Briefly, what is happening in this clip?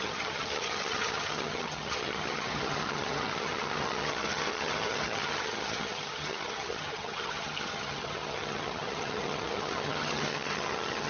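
Sea waves washing onto a beach.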